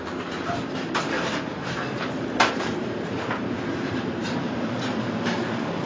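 Steady low rumble of commercial bakery kitchen machinery, such as extractor ventilation, with a few sharp knocks, the loudest about two seconds in and another near the end.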